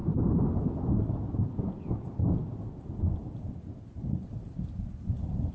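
Thunderstorm: rolling thunder with rain, several loud cracks in the first half, the rumble fading toward the end.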